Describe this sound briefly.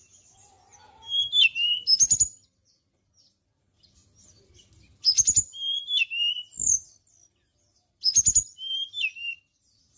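Hill blue flycatcher singing in short bursts of quick, high, sweeping notes separated by pauses, with a few sharp clicks between phrases.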